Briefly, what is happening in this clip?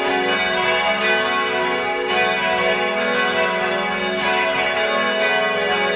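Church bells ringing.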